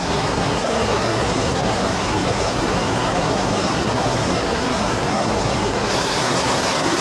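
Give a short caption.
A stream rushing steadily in a hiss-like flow.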